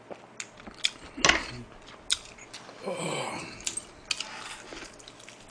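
Close-miked eating sounds: hot beef-rib soup sipped from a spoon, then wet chewing and lip smacks on a braised beef rib, with many small clicks and a single sharp knock about one and a half seconds in.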